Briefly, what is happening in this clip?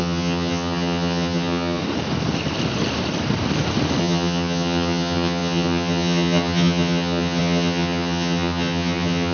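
Steady wind rush over a helmet-mounted microphone on a moving Honda Forza 125 scooter, with the low drone of its single-cylinder engine and tyre noise underneath.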